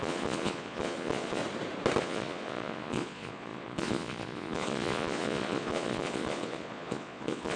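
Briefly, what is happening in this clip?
A 133-shot fireworks cake with 30 mm and 55 mm tubes firing in rapid succession: a dense string of sharp launch thumps and shell bursts.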